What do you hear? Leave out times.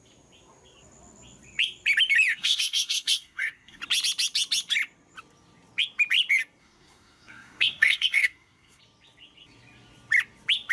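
Red-whiskered bulbul singing.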